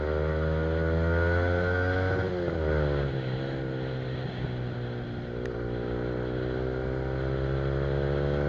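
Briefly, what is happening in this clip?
Yamaha R15's single-cylinder four-stroke engine running through an Akrapovic aftermarket exhaust, heard from the rider's seat on the move. The engine pitch climbs steadily under throttle.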